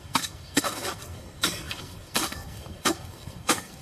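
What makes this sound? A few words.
hoe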